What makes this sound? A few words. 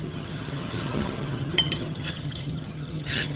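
spoon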